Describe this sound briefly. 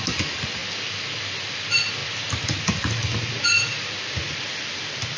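Typing on a computer keyboard: short runs of key clicks in three bursts over a steady background hiss. Two brief high pings sound among the keystrokes.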